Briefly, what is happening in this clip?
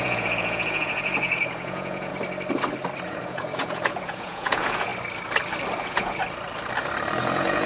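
Subaru Sambar TT kei truck's four-cylinder engine, heard from inside the cab through a homemade split-manifold dual exhaust with Capton-style mufflers, giving a rumbling note. It revs up and drops back several times as the truck accelerates through the gears, with a steady high whine alongside.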